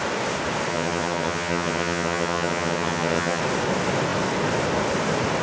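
Wide, tiered river waterfall pouring a large volume of water over rock ledges into a pool below: a steady, unbroken rush of falling water.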